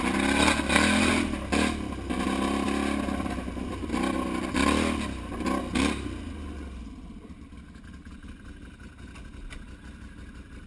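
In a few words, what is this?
ATV engine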